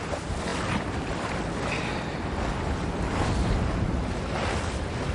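Steady wind rumbling on the microphone, with water washing against a sailboat's hull.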